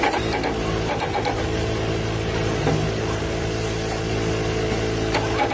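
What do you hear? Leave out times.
Metal ladle scraping and knocking against an iron wok while food is stir-fried, over a steady machine-like hum.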